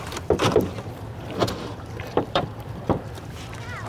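Wooden oars knocking and clunking in their oarlocks and against a rowboat as they are shipped. There are about six short, sharp knocks at uneven intervals.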